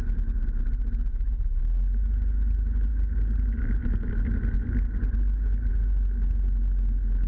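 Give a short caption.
Snowmobile engine running steadily while the machine travels along a snow trail, with a heavy low rumble, heard from a camera mounted on the snowmobile itself.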